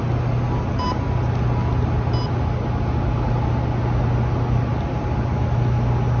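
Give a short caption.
MARTA rapid-transit train approaching the platform with a steady low rumble and hum.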